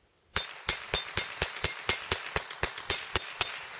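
ISSC MK22 semi-automatic rifle firing .22 LR CCI Mini-Mag rounds in a rapid string at a steel gong: about thirteen sharp shots at roughly four a second. The string stops short of the 22-round magazine with a feeding stoppage, a cartridge not fully chambered in a rifle fouled after about 300 rounds without cleaning.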